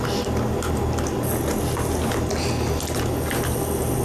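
Wooden sticks stirring Elmer's glue and activator into slime in a bowl: soft wet squishing with light clicks of the sticks against the bowl, a few sharper ticks spaced about a second apart, over a steady low hum.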